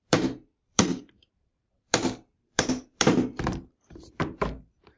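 Hammer striking a hard bolt set in the centre of a homemade bearing puller, about eight sharp blows, driving the ball bearing out of a vacuum cleaner motor's housing. The bearing is being replaced because it squeals.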